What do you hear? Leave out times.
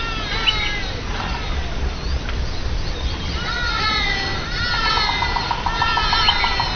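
Wild birds chirping and calling, many short repeated notes overlapping.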